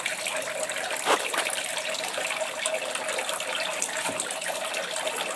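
Small faux-rock patio water fountain trickling and splashing steadily, with a brief louder splash about a second in.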